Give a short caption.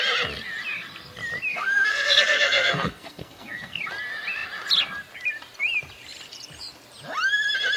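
Small birds chirping faintly.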